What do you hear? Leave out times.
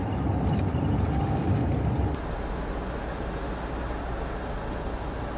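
Road and engine noise of a Land Rover Discovery 4 driving at speed: a steady rumble and tyre hiss.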